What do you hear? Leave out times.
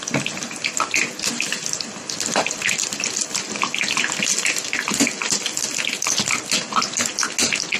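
Batter-coated pumpkin flowers deep-frying in hot oil in a steel kadai: a steady sizzle with dense, irregular crackling and popping.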